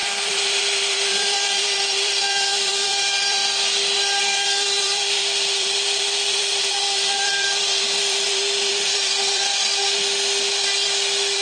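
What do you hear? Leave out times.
CNC router spindle running with a steady whine while its bit routs curved grooves into a wood panel, over a constant hiss of cutting.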